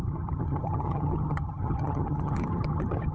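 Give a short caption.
Muffled underwater sound picked up by a camera held below the surface: a steady low rush of water with many small clicks and crackles scattered through it.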